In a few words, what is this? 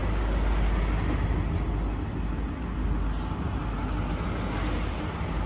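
train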